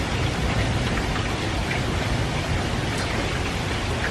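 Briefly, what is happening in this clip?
Light, steady rain from a typhoon passing far offshore: an even hiss with scattered individual drops ticking.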